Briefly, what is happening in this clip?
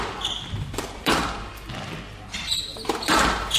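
Squash rally.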